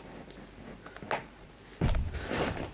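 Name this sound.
zipper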